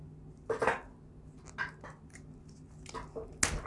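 Wire stripper cutting and pulling back the outer sheath of a Cat6a cable: a few short scraping clicks, the loudest about a second in and another cluster near the end.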